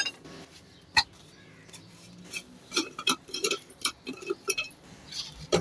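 Light knocks and clinks of a mixer grinder jar against stainless steel bowls as ground powder is tipped and tapped out. There is a single sharp knock about half a second in, then a run of quicker taps from midway, ending in a louder clink.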